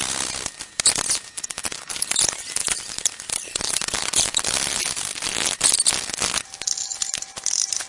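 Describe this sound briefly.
Hands working the motorcycle's air box and rubber intake hose free from the carburetor, loosening the hose clamp: irregular clicks, scrapes and rustling of metal, rubber and plastic.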